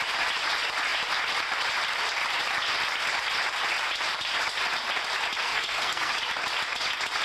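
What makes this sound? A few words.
crowd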